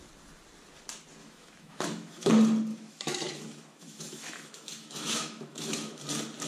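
Corrugated plastic PeFlex ventilation duct rustling and scraping on the concrete floor and against a plastic plenum box as it is handled and pushed onto the box's spigot. The scrapes come unevenly, starting about two seconds in, the loudest soon after.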